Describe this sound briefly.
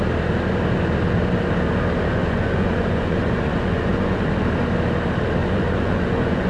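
Steady din of construction-site machinery engines and street traffic, a low engine hum under a wash of noise, with a few faint clicks.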